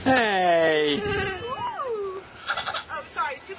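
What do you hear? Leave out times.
Voices of a toddler and adults playing: wordless vocal sounds.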